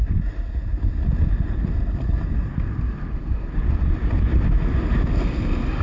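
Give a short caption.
Snowboard sliding and carving over packed snow, its edges scraping steadily, with wind rumbling on the camera's microphone.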